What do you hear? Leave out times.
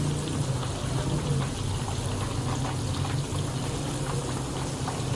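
Battered tempe slices deep-frying in a wok of hot oil: a steady sizzle dotted with many small crackles and pops, over a steady low hum.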